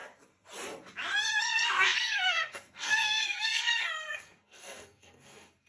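Angry domestic cat yowling in distress at being restrained: two long wavering yowls, after the tail of another at the very start.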